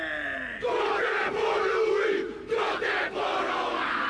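Rugby players performing a haka. A leader's drawn-out call slides down in pitch and dies away just under a second in, then the whole team shouts the chant loudly in unison. There is a brief break in the chant past the middle.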